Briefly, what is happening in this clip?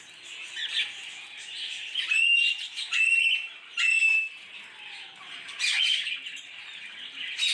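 African grey parrot flapping its wings for much of the time.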